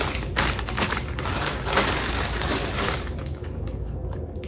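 Hands opening a small product package: rapid crackling and clicking of the packaging for about three seconds, then a few scattered clicks.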